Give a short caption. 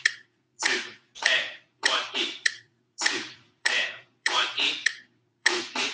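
Snare drum struck with sticks, playing a sixteenth-note reading exercise: short groups of sharp strokes broken by rests, in a steady pulse.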